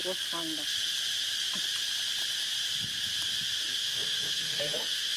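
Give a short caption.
Steady high-pitched insect chorus. Short, faint pitched calls come through underneath now and then, a few of them rising in pitch.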